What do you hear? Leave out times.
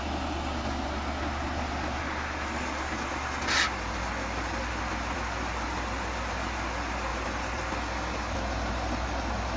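Rice combine harvester's engine running steadily, with a continuous low hum.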